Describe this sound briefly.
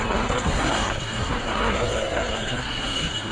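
Wind buffeting an outdoor microphone: a heavy, steady rushing noise that swells a couple of times, with a few faint short tones that rise and fall over it.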